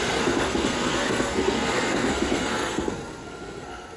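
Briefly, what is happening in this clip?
A Japanese level-crossing alarm rings steadily.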